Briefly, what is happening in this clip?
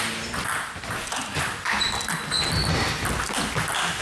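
Table tennis rally: the celluloid-type ball clicking sharply off rubber-covered bats and the tabletop, again and again in quick exchanges.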